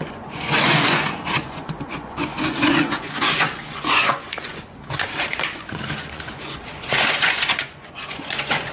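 A cardboard parcel being opened by hand: packing tape pulled off, the box flaps folded back, and crumpled brown paper packing rustling as it is lifted out, in several irregular bursts.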